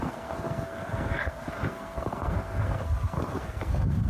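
Footsteps crunching through fresh snow, an irregular run of soft low thuds, with wind buffeting the phone's microphone.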